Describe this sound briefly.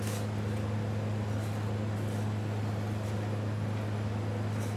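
Steady low machine hum, like a ventilation fan or air-conditioning unit, unchanging throughout. A few faint clicks and scrapes come from a knife cutting through crocodile meat and skin.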